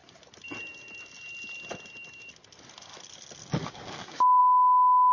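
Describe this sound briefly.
Lake-side sound with scattered small splashes and clicks.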